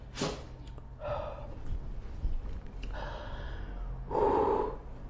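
A woman breathing hard through her mouth: about four noisy inhales and exhales, the loudest near the end. It is the heat of very spicy chili spaghetti that has her panting.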